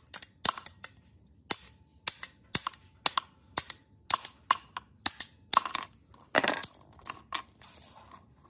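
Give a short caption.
Hammer striking steel: sharp metal-on-metal blows on a small vise part and rod resting on a steel plate.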